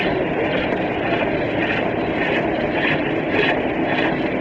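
Green wood being cut on a foot-powered pole lathe: a hook tool scrapes the spinning bowl blank in short repeated strokes, about two a second, over a steady mechanical drone.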